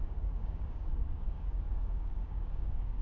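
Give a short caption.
Steady low drone of a motorhome's engine and road noise heard from inside the cab while cruising on the highway. The engine is turning about 2,000 rpm, higher than its usual 1,600, which the driver puts down to a slight climb.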